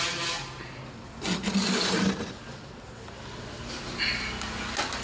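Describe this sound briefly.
Wooden home-theatre subwoofer cabinet being handled and turned round on a surface.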